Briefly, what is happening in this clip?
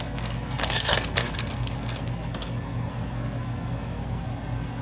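Foil wrapper of a Pokémon Vivid Voltage booster pack being torn open and crinkled.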